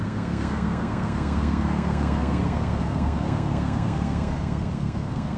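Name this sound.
vehicle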